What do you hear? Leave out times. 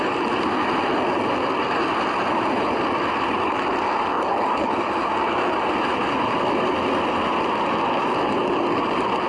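A model train rolling steadily along the track, heard from a camera riding on one of its coaches: an even, continuous running noise from the wheels and mechanism.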